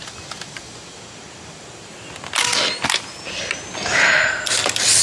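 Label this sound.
camera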